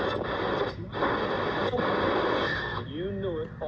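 Marc NR-52F1 double-conversion shortwave radio playing band static through its speaker as it is tuned: a steady hiss that dips out briefly a few times. Near the end the hiss eases and a faint voice comes through.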